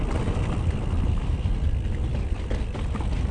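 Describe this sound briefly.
Mountain bike riding down a dirt trail: wind buffeting the action camera's microphone over tyre noise, with scattered knocks and rattles from the bike.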